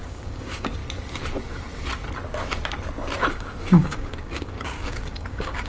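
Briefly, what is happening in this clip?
People chewing mouthfuls of poke bowl (rice, salmon and salad greens), with soft mouth sounds and scattered short clicks of a spoon and fork against clear plastic bowls.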